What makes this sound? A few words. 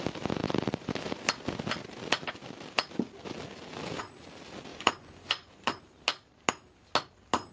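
blacksmith hammer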